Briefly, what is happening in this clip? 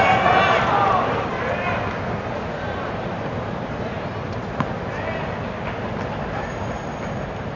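A few quick tennis ball strikes ending a point.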